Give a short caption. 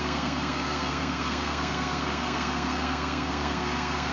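IHI 80VX3 excavator's diesel engine running steadily as it digs.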